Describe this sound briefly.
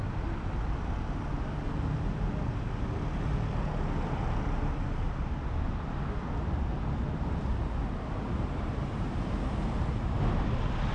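Road traffic on a city street.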